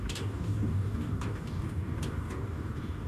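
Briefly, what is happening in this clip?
Outdoor ambience of scattered, irregular light ticks and clicks over a steady low hum.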